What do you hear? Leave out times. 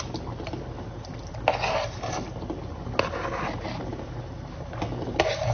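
Kitchen handling sounds: chopped vegetables and utensils knocking and scraping against a cutting board and pot in scattered short bursts, over a steady low hum.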